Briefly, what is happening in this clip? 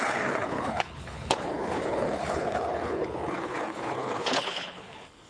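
Skateboard wheels rolling on asphalt: a steady rolling rumble with a few sharp clacks along the way.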